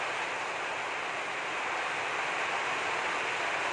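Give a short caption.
A steady rushing hiss, like heavy rain or running water, even throughout with no separate sounds standing out.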